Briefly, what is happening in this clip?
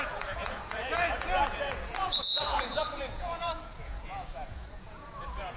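Voices shouting and calling across an outdoor soccer field in two main spells, over a steady low rumble.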